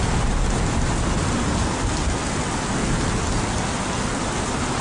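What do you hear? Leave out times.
Steady rain falling, with rolling thunder.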